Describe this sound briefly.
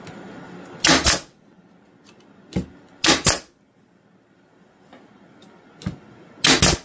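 Bostitch pneumatic nail gun firing nails through a wooden board.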